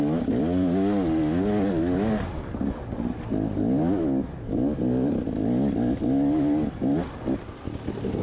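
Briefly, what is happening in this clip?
KTM 300 XC two-stroke dirt bike engine revving up and down without pause as the rider works the throttle along tight woods singletrack.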